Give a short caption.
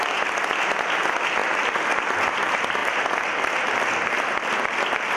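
Audience applauding steadily, the dense clapping of a full hall.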